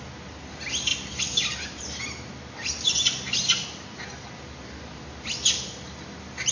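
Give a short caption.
Short, sharp, high-pitched squeaky calls, each dropping quickly in pitch.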